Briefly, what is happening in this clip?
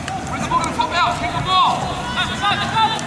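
Children's voices shouting and calling out in short rising-and-falling cries over a background of voices. A few short sharp knocks come in between.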